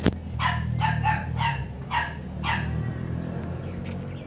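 A dog barking, about six barks at roughly two a second, stopping about two and a half seconds in. Two sharp clicks at the very start, over a steady low hum.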